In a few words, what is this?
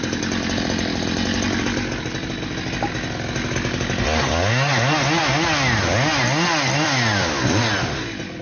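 chainsaw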